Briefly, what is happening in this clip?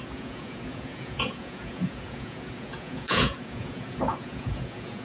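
Light, scattered clicks and ticks of pliers and stiff copper wires being handled.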